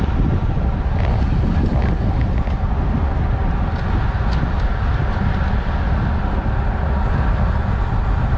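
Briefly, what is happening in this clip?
Steady wind noise on the microphone of a camera mounted on a road bike racing at about 28 mph: a low rumble with a faint steady whir above it.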